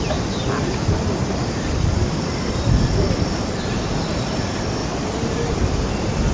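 Outdoor ambience on a windy day: a steady hiss of wind with faint distant voices and a thin high insect-like whine that comes and goes. A sharp click sounds just before the end.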